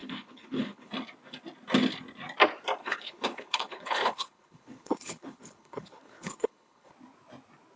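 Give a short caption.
Hand screwdriver backing screws out of a plywood ceiling panel: rapid clicking and scraping of the bit in the screw heads and wood, in three spells with short pauses between.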